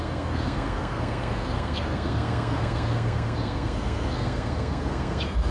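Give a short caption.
Hall room tone after speech: a low steady electrical hum under a faint even background noise.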